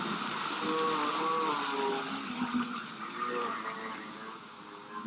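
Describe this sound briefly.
Distorted radio-like noise: a hiss of static with faint, warbling, garbled tones.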